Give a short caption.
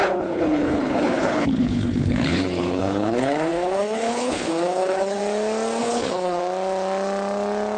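Audi S5's supercharged 3.0 V6 through an aftermarket Armytrix valvetronic cat-back exhaust, revved hard again and again.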